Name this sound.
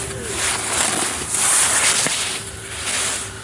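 skis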